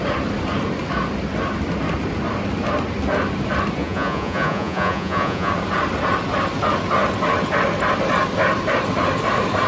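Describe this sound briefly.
Lionel O gauge Reading steam locomotive running around three-rail track: its RailSounds give a steady, rhythmic steam chuff with hiss over the running noise of the train. It grows louder.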